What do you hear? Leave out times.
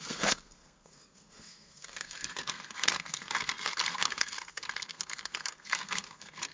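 Irregular crinkly rustling of tent fabric and gear as a person shifts about inside a small tent.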